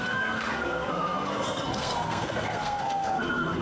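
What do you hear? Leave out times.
Police car siren in a fast yelp.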